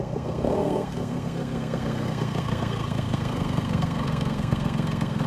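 Motorcycle engine running close by at a steady idle, a little louder in the second half.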